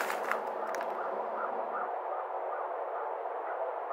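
Paper rustling and crinkling as a handful of mail is leafed through, fading out about a second in. Then a faint, evenly repeated chirp, about three a second, over a steady outdoor hum.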